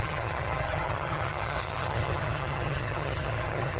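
Jet airliner engines running, a steady roar with a faint whine over a deep rumble.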